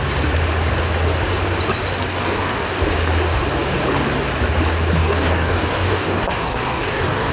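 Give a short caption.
Steady high-pitched insect chorus drone over a soft even hiss.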